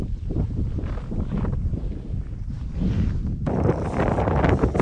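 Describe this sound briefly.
Strong gusting wind buffeting the microphone on an exposed high-mountain ridge, surging and easing in waves.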